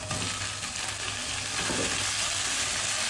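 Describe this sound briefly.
Chopped red chili sizzling in hot oil in a nonstick frying pan, stirred with a spatula.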